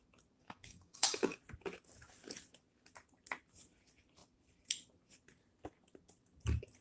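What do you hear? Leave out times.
A person chewing crispy pork skin close to the microphone: a steady run of small crunches and wet mouth clicks, with a few louder crunching bites.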